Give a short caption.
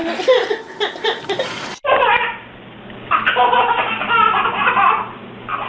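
A baby laughing hard in repeated fits.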